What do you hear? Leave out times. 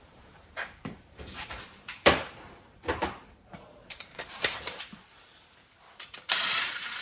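Hand tools and metal engine parts clicking and clinking as they are worked on.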